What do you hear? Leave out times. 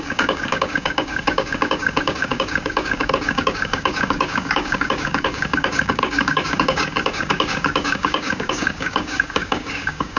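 Hand-cranked Willcox & Gibbs single-thread chain-stitch sewing machine stitching through cloth: a rapid, even ticking of needle strokes.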